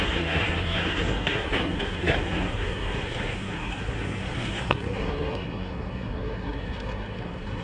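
Fishing reel being wound to retrieve a cast lure, a fast rattling whir, under wind buffeting the microphone, with a sharp click about four and a half seconds in.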